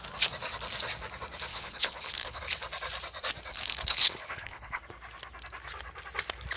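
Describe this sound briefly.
Dog panting close by, a quick run of short breaths repeating steadily.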